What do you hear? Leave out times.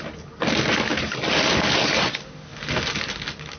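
Crinkling and rustling of plastic packaging and a paper shopping bag as a wrapped pack of tissue rolls is pulled out and handled.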